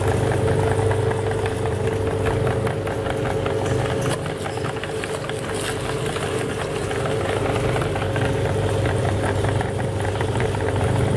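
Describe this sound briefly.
Motor-driven meat grinder running steadily with a hum and a fast, even clatter as green chillies are forced through the auger and cutting plate.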